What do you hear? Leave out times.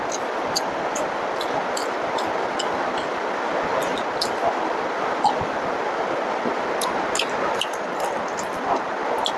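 Close-miked mouth sounds of a man sipping and swallowing a drink from a glass: a string of irregular sharp, wet clicks and smacks. Under them runs a steady hiss of heavy rain.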